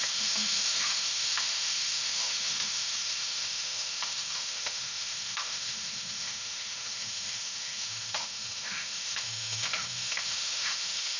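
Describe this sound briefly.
Chopped onion sizzling in a frying pan, with a spatula scraping and clicking against the pan as it is stirred.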